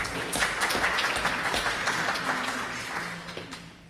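Audience applauding, dying away near the end.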